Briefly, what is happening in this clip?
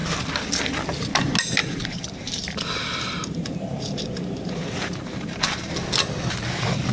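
Loading a break-action single-shot .410 shotgun from a box of shells: a string of sharp metallic clicks and light knocks as shells are handled and the action is opened and snapped shut.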